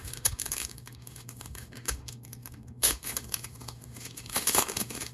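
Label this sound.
plastic wrapper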